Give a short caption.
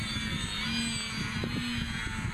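Electric RC foam plane's Turnigy EMP 3542 1250Kv brushless motor driving a 12x6 propeller, whining with its pitch wavering up and down.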